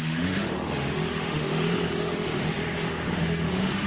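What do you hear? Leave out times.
Motocross dirt bike engine revving out on a track.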